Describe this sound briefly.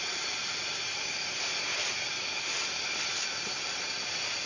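Steady hiss of a chrome pressure lantern's burner, with a few faint clicks.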